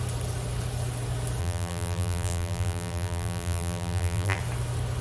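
A steady low mechanical hum with an even hiss of beef sizzling on a tabletop barbecue grill; one short click about four seconds in.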